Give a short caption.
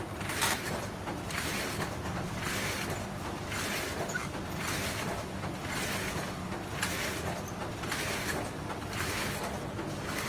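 A 1971 Bobst SP 1080 E platen die-cutting press with a stripping section running in production.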